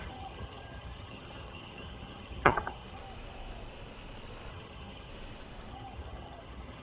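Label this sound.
ceramic cup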